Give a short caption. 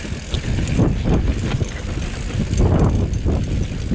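Banshee Spitfire mountain bike ridden down rocky singletrack: tyres running over stone and slickrock while the bike rattles and knocks over the bumps in a string of sharp clicks. A steady rumble of wind buffets the body-worn camera's microphone.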